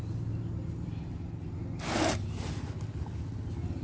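Hands stirring a loose potting mix of chopped coconut husk and soil in a plastic tub, with one louder rustling scrape about two seconds in. A steady low hum runs underneath.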